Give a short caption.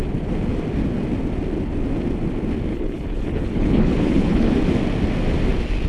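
Wind buffeting an action camera's microphone in paraglider flight.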